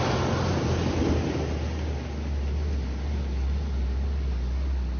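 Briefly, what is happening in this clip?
Diesel engines of heavily loaded Tata trucks running with a steady low drone.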